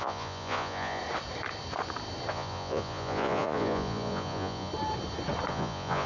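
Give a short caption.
Footsteps of someone on the move, a string of light, irregular steps and knocks.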